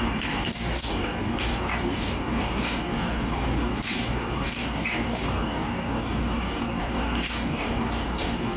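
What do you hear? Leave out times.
Close-miked chewing and mouth sounds of a person eating: irregular soft wet clicks and smacks, over a low steady hum.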